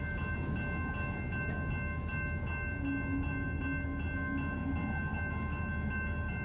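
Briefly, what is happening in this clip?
Loaded welded-rail flatcars rumbling past slowly on the rails, while a grade-crossing warning bell rings steadily over them.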